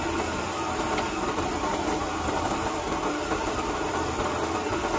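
Electric abrasive cut-off saw grinding through a bundle of steel rebar, a steady grinding noise.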